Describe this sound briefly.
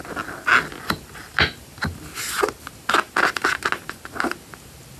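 Hands handling a filled rubber balloon, fingers rubbing and squeezing its skin in irregular rustles and squeaks.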